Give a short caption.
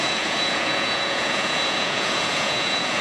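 Boeing 747-400D jumbo jet's four turbofan engines running at taxi power: a steady jet roar with a thin, high-pitched whine held on one note.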